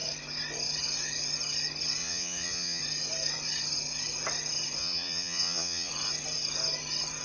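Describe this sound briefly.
A dense, steady chorus of night insects chirring, coming through a live wildlife-camera audio stream over a faint low hum.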